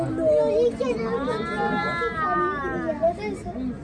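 Children's voices and chatter, with one child's long, drawn-out high-pitched call from about a second in that rises and then falls over some two seconds.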